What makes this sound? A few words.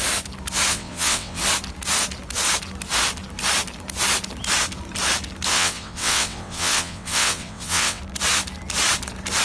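spray bottle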